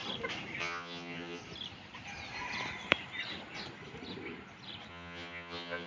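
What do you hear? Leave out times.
Chickens clucking and calling now and then, with many small scattered clicks.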